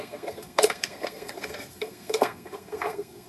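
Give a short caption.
Irregular light plastic clicks and taps as an action figure is handled and fitted into a small plastic toy wrestling ring.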